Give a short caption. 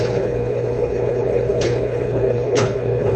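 Steady electrical hum inside a JR West 105 series electric train standing at a station, its on-board equipment running while the traction motors are idle.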